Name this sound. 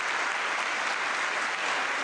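audience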